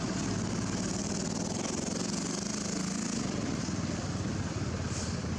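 A small engine running steadily, a constant low drone.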